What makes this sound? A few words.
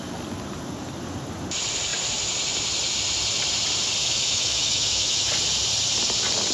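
insects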